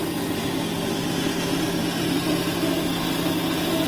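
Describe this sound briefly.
Schaublin 102VM lathe running steadily, spindle turning in reverse while a boring tool cuts an internal taper in a metal part.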